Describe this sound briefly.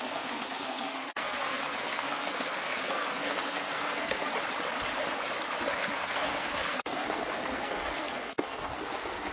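Shallow rocky stream running over stones, a steady rush of water with a steady high buzz over it for the first two-thirds.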